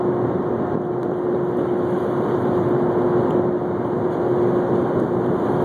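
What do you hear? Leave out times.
Steady drone of a boat's engine with a constant low hum, mixed with a wash of wind and water noise.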